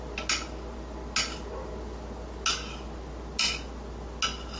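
Five sharp clinks, roughly a second apart, of a Danish dough whisk's metal wire head knocking against the rim of a glass bowl.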